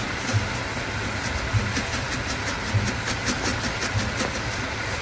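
Shredded cabbage and carrots frying in butter and oil in a pan: a steady faint sizzle with scattered small crackles.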